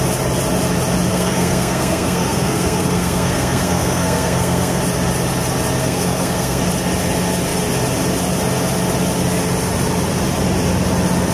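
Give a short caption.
Kubota rice combine harvester's diesel engine running steadily, an even, unchanging drone heard from on board the machine.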